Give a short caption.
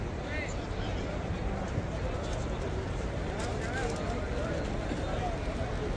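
Steady babble of a large seated crowd talking, with many overlapping voices and no single voice standing out.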